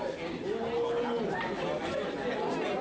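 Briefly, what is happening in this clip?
Many people talking at once around dining tables: a steady babble of overlapping conversations in a large hard-floored hall, with no single voice standing out.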